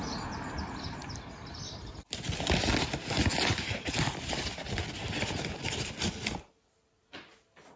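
Outdoor street ambience fading, then after a sudden cut a dense run of sharp, irregular clicks and knocks for about four seconds that stops abruptly, followed by a couple of faint taps.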